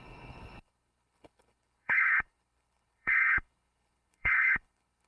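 Emergency Alert System end-of-message code: three short, loud, raspy data-tone bursts about a second apart, sent from a Trilithic EASyPLUS to close the Amber Alert broadcast.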